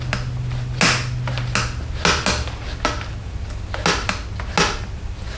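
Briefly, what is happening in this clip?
Sharp clicks and taps of small hand tools and metal parts being handled while the controls are fitted on motorcycle handlebars, about a dozen at uneven intervals.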